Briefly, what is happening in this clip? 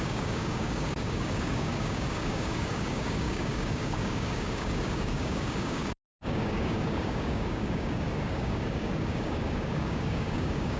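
Small waterfall and mountain stream rushing steadily over rocks.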